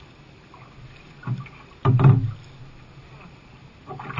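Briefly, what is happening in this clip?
Canoe being paddled on choppy sea: paddle strokes and water slapping against the hull.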